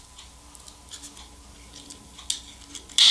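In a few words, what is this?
wire strippers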